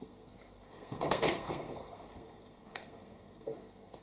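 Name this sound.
fish in bucket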